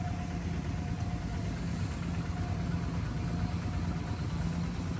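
A motor engine running steadily with a low rumble.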